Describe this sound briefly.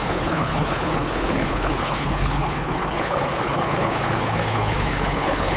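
John Deere farm tractor's diesel engine running steadily.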